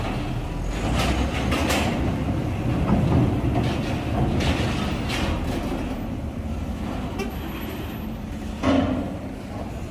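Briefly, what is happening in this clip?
Vehicle engines running and moving.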